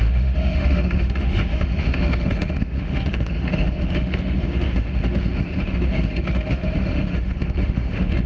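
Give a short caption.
Sand rail engine running steadily as the buggy drives across the dunes, with heavy low rumble from the ride and the wind.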